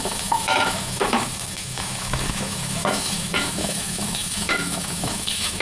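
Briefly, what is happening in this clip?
Wooden spatula stirring and scraping shallots, green chillies and curry leaves frying in oil in a nonstick pan, with a steady sizzle and irregular knocks of the spatula on the pan. The chilli powder is being fried until its raw sharpness goes.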